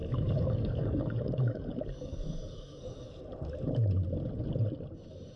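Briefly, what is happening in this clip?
Scuba diver breathing underwater through a regulator.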